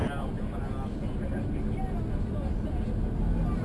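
Public bus engine and road noise heard from inside the cabin, with faint voices of passengers in the background. The noise changes abruptly about a third of a second in.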